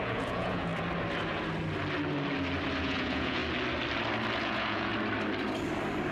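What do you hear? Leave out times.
The Packard Merlin V-12 engines of four P-51D Mustangs, running together in formation as they pass overhead.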